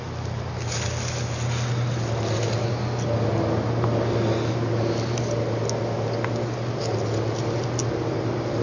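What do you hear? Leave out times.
Footsteps and rustling in dry leaf litter on a forest floor.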